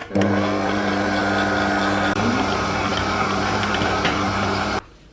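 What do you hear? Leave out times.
Smeg stand mixer running, its dough hook kneading a ball of dough in the steel bowl.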